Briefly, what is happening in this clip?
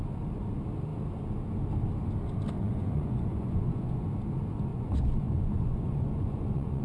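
A Toyota Corolla T-Sport Compressor's supercharged four-cylinder engine heard from inside the cabin.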